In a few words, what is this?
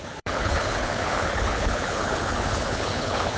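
stream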